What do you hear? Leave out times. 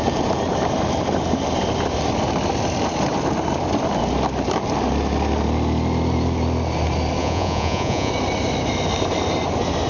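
Quad bike (ATV) engine running while riding over a gravel dirt track, its pitch rising and falling with the throttle, with a steady noisy rumble of tyres and travel over the rough ground.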